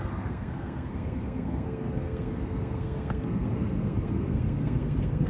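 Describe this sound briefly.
Steady low rumble of a car idling close by.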